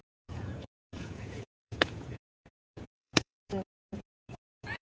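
Hands patting and pressing wet cow dung into a dung cake: faint, with a few sharp slaps, the clearest about two seconds in and again about three and a half seconds in.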